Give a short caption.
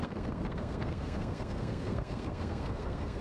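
Go-kart engine running hard, heard from the driver's seat with rushing wind on the microphone.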